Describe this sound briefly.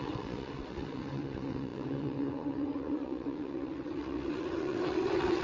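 Racing super trucks' engines running at speed around a short oval, heard as a steady drone.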